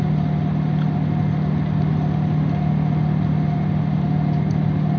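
Steady low hum of ship's diesel machinery, with a thin steady whine above it.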